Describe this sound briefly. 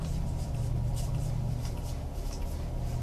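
Baseball trading cards handled and flipped one at a time by hand, with faint rustling and a few sharp clicks or taps.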